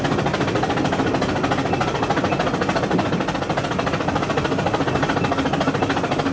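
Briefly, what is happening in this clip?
Small steam rack locomotive passing close by.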